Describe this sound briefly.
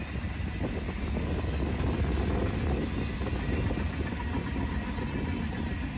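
Double-stack container cars of a freight train rolling past: a steady rumble of steel wheels on rail, with an occasional knock from the cars.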